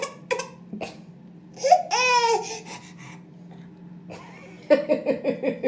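Toddler crying: a few short sobs, then one drawn-out wavering wail about one and a half seconds in. Near the end, a quick run of laughter.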